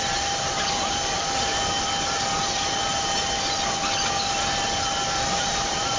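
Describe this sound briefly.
CNC Shark's router spindle running at a steady high whine while a small end mill cuts a shallow oval pocket in a wooden panel, the cutting noise wavering as the bit travels.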